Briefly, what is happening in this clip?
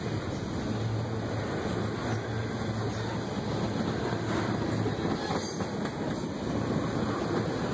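Manifest freight train's cars rolling past at close range: a steady rumble of steel wheels on the rail.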